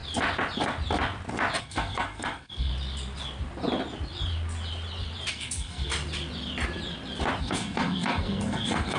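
Kitchen knife chopping an onion on a plastic cutting board: runs of quick, sharp taps about half a second in and again near the end, with a pause in between.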